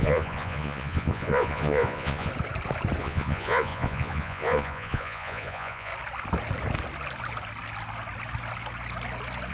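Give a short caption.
Water running steadily along a narrow stone channel, a shallow trickle.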